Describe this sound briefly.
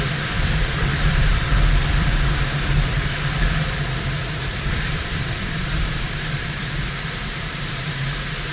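Steady road noise of a car being driven.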